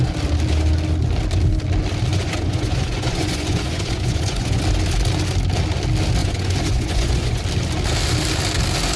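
Car driving through heavy rain, heard from inside the cabin: a steady low road and engine rumble under the hiss of rain on the car, which gets noticeably louder about seven and a half seconds in.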